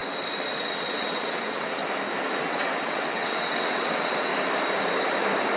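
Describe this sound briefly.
Wheel screech from a loaded Norfolk Southern coal train rounding the curved track.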